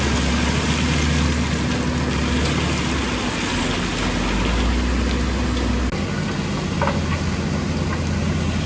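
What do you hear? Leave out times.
Heavy diesel engines of a wheel loader and an excavator at work.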